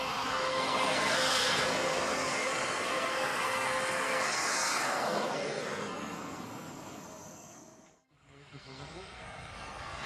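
Turbine-powered radio-control scale model F-100 Super Sabre jet making low, fast passes: a rushing turbine roar with a high whine that swells twice as the jet goes by and drops in pitch as it pulls away. The sound fades out about eight seconds in, and a fainter jet follows after a brief gap.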